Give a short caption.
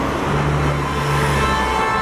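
Race-convoy cars passing close by at speed, engine and tyre noise.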